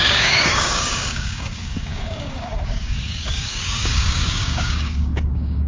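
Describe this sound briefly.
Stock brushed electric motor and gears of a Traxxas 1/16 Slash RC truck whining as it drives on concrete.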